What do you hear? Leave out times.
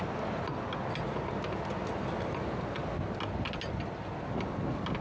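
Hand tool working a fitting under the hood: scattered, irregular metallic clicks and clinks of a ratchet or wrench against metal, over a steady rushing background of wind on the microphone.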